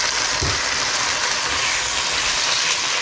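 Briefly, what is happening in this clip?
Diced onion and vegetables sizzling quietly in a frying pan under a run of light clicks and taps.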